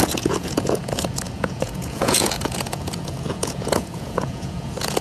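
Clicks, creaks and crackling from a plastic car-door tweeter casing as the old blown tweeter inside is twisted to work it loose, with a sharp knock about a quarter second in and another about four seconds in.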